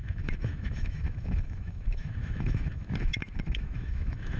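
A horse cantering across grass between cross-country fences, its hoofbeats and tack heard under heavy wind rumble on the rider's camera microphone, with a few sharp clicks from the tack.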